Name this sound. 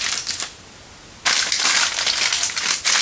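aluminium foil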